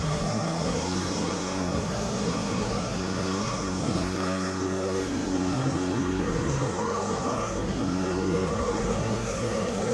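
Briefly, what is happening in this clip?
Snowmobile engine running as the sled is ridden, its pitch rising and falling several times with the throttle.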